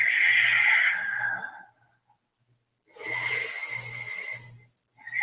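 A person breathing slowly and audibly in long, hissing breaths, three of them with short pauses between.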